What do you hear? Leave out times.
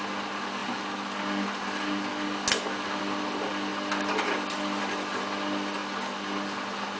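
Samsung WF8804RPA front-loading washing machine turning its drum slowly while trying to balance an unbalanced load before the inter spin: a steady motor hum under an even hiss.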